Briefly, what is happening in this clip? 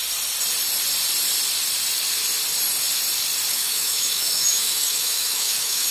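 Electric angle grinder running steadily as its cutting disc grinds into a plastered masonry wall, cutting a groove (a wall chase) for a water pipe.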